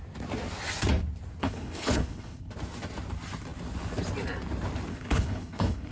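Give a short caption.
Vinyl-covered seat cushions being set down and pushed into place on a lowered dinette table. Several thumps and knocks.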